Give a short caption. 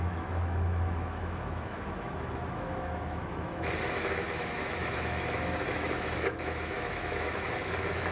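Tugboat's twin V8 marine diesel engines running steadily, heard on board as a deep, even drone with a hum over it. A higher hiss drops away and comes back a few times.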